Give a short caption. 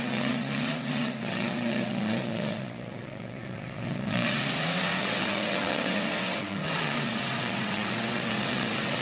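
Lifted Ford mud truck's V8 engine revving hard through a mud pit, its pitch rising and falling.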